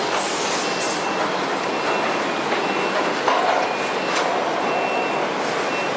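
Automatic palletizing line running, its chain conveyors and machinery making a steady rattling noise, with scattered knocks, the loudest about three and a half seconds in. A short, high-pitched beep sounds on and off throughout.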